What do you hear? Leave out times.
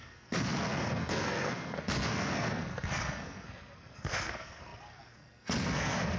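Aerial fireworks shells bursting one after another, loud and nearly continuous.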